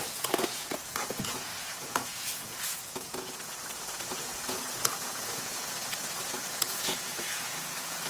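Thick sambal tempoyak of fish and fermented durian simmering in a wok as it cooks down to thicken: a faint, steady sizzle with scattered small pops and ticks.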